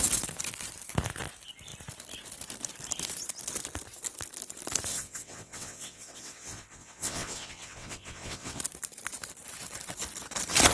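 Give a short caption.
Guinea pigs eating: a dense run of small crisp crunches and chewing sounds.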